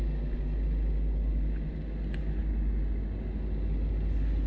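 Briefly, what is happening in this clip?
Two-stroke snowmobile engine of a 1992 Polaris Indy Lite 340 dropping back to a low, quiet idle.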